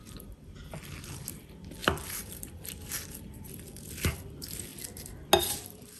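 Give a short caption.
Wooden spoon mixing a rice bowl in a ceramic bowl: soft scraping and squishing of the food, with a few sharp taps of the spoon against the bowl.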